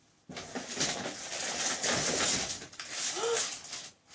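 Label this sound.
plastic wrapping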